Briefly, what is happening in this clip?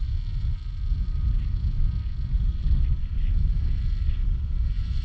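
RC model autogyro's motor and propeller whining as it takes off and flies.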